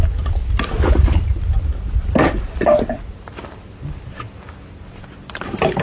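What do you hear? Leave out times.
Wooden knocks and clunks of logs being lifted, set down and knocked together as firewood is stacked: a dozen or so sharp hits.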